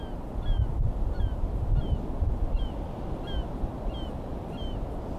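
A bird calling over and over: short, high, downward-slurred calls, about three every two seconds, evenly spaced, over steady wind and water noise with a few low bumps.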